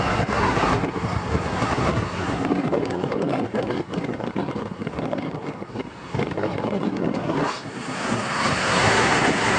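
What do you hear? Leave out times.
Wind rushing over the microphone with road and engine noise from a car driving at speed.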